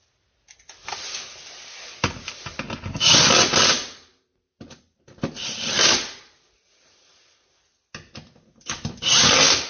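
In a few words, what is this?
power tool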